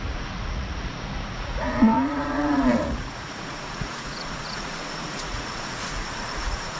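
A cow mooing once, a single call of over a second that rises and falls in pitch, a little before halfway through, over a steady rushing background noise.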